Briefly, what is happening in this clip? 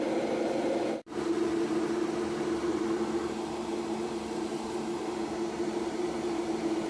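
Steady hum and rush of an electric fan running.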